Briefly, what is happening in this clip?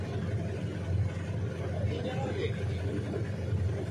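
Motorboat engine running steadily with a low hum, water rushing and splashing along the hull as the boat moves through floodwater.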